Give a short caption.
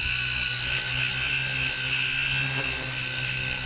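Blade mCP X micro collective-pitch RC helicopter in flight, heard close up from a camera carried on it. Its electric motors give a loud, steady high whine over a low rotor hum.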